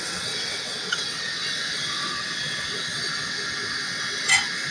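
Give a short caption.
Steady high-pitched electrical buzz.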